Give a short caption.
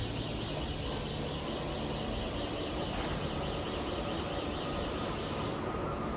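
New York City subway train pulling into an underground station, with a steady rumble of wheels on rail.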